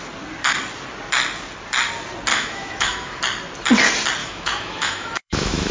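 A run of about a dozen bright ringing pings, each dying away, coming closer and closer together. Just before the end the pings cut off suddenly and a steady low purring takes over.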